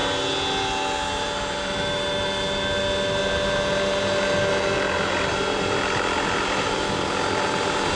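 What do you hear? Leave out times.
Large electric-powered scale model Eurocopter EC 120 helicopter in flight: the steady whine of its electric drive with the rotor's whir, its pitch sliding up and down as it moves past.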